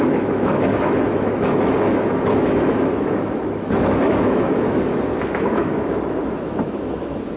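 Distant fireworks salute from salute launcher vehicles: a continuous rolling rumble of many overlapping shell bursts with a few faint sharp cracks, easing off slightly near the end.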